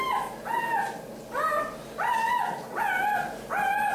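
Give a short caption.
A newborn puppy crying.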